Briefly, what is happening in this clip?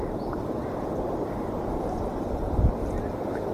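Water lapping and gurgling against shoreline rocks, a steady rushing.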